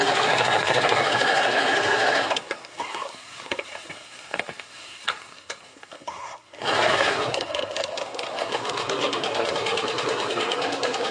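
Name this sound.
sewing machine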